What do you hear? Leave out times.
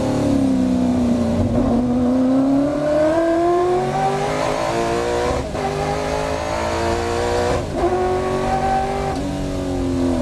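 Race car engine heard from inside the cockpit at racing speed. Its note falls as the car slows into corners and climbs again under acceleration, with sharp breaks in pitch at the gear changes.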